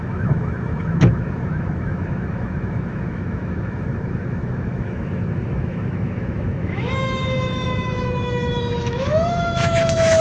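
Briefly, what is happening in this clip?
Fire department emergency vehicle sirens heard from inside a car, over a steady low rumble.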